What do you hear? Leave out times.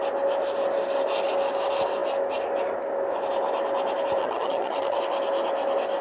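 Pencil rubbing and scratching on paper as the drawing is shaded, with a continuous hiss and a steady hum underneath.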